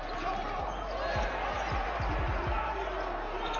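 A basketball being dribbled on a hardwood court during live play, its bounces coming as short low thuds several times a second, heard against the echoing background noise of a large gym.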